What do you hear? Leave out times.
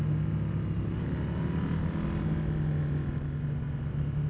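Motorcycle engine running under way.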